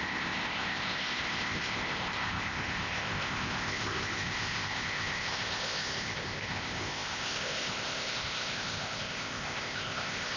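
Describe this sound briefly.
Beachfront ambience: small sea waves washing in steadily, mixed with traffic passing along the beach road, swelling a little now and then.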